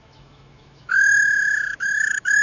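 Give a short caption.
Black-throated laughingthrush singing in phrases of loud, clear whistles.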